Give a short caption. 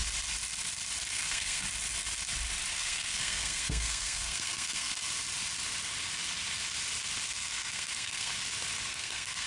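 Steak frying in a cast-iron skillet on a propane camp stove, a steady sizzle.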